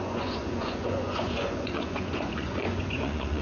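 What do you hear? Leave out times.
Close-up chewing and mouth sounds of a person eating chewy rice cakes (tteokbokki), with many small scattered clicks.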